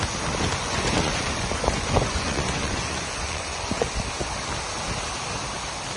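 Surf breaking and washing up on a sandy beach, with gusty wind rumbling on the microphone.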